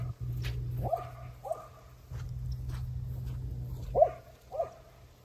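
A dog barking in short, high yips, about five times with pauses between, over a steady low rumble.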